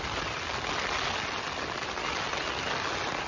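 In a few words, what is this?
rain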